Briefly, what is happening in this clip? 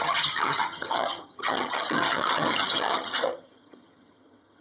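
A dog splashing and pawing about in shallow water in a bathtub, in irregular bouts of sloshing and knocks.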